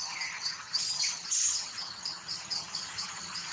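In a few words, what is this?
insects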